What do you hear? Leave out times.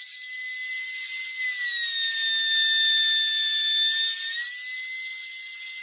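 Random orbital sander running against the edge of a hornbeam cutting board with a steady whine.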